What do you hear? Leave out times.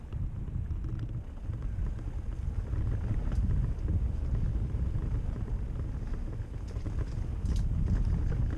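Mountain bike riding a narrow dirt trail, with wind buffeting the microphone and the tyres rumbling on the dirt. Now and then the bike gives a sharp click or rattle.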